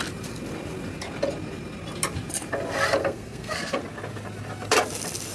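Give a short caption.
Stick (arc) welding on a steel truck chassis.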